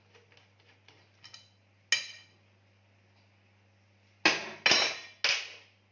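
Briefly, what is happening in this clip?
Light, quick clicking while a mower blade bolt is unscrewed by hand.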